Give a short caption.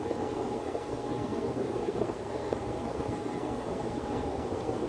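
Miller E2 series electric furnace running in heating mode: its blower moves air with a steady rush, under a constant hum.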